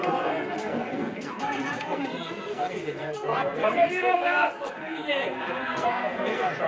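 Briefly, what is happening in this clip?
Several people talking over one another: indistinct chatter of voices with no clear words.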